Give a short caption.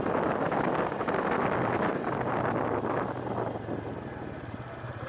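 Engine of a small off-road vehicle running as it travels along a rough gravel trail, over the rumble of tyres and road noise.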